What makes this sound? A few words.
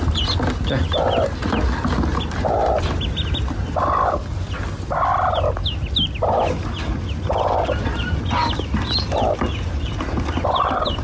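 hen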